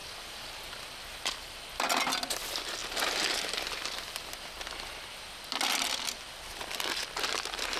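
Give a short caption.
A plastic bag crinkling and rustling in several bursts as it is handled, over a steady sizzle of meat frying in a cast iron skillet.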